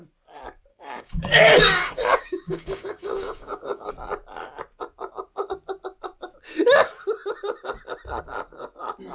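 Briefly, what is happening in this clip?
People laughing hard in long runs of rapid "ha-ha" pulses.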